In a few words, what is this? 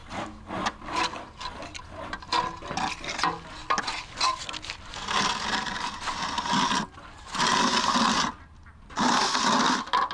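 trowel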